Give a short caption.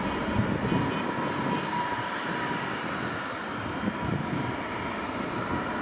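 Antonov An-124's four Progress D-18T turbofan engines running at taxi power, a steady jet rush with several high whining tones.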